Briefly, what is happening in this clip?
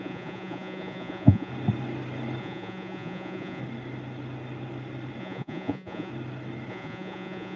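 Steady machine hum of the room's background noise.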